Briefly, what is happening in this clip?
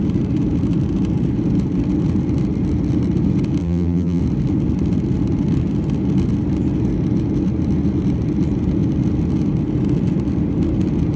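Steady jet-engine and airflow noise inside the cabin of a Boeing 737-900 (CFM56-7B engines) climbing after takeoff: a deep, even rumble with no change in pitch.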